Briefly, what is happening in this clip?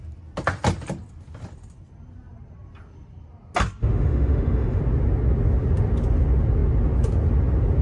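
A few sharp clacks from the overhead luggage bin as a bag goes in and the lid is handled.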